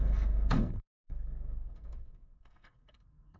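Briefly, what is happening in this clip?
Vehicle driving noise.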